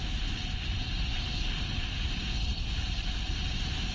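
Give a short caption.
Steady wind noise rushing over an action camera's microphone while riding along a road, with a low rumble of road and vehicle noise underneath.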